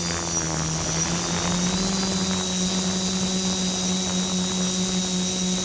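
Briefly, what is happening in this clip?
Multicopter's electric motors and propellers, heard from the onboard camera, running with a steady buzzing hum and a high whine. The pitch dips and rises a few times as the throttle changes, with spells of rushing air noise along the way.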